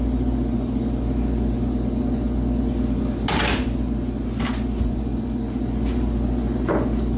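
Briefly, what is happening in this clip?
A serving spoon knocking against a frying pan while food is scooped out.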